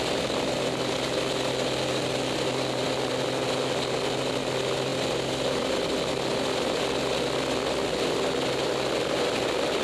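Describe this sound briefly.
Pitts S-2B aerobatic biplane's six-cylinder Lycoming engine and propeller heard from inside the cockpit, a loud steady drone with airflow rush.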